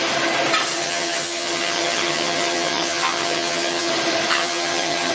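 Ice cream cup filling machine running: a steady mechanical hiss and hum with a held low tone and a few light clicks.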